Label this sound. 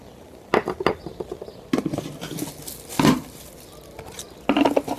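crafting handling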